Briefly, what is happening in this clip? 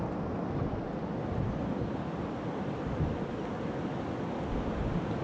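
River rapids: fast water rushing over rocks in a shallow riffle, a steady, even rush.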